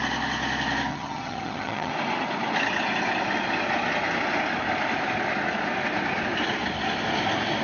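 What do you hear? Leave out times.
KiHa 40 diesel railcar pulling away from a station, its diesel engine running under power as it moves off down the line.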